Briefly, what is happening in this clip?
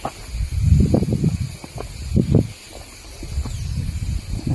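Near-quiet forest trail with a few soft knocks and rustles.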